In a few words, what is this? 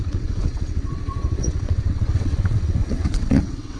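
motorcycle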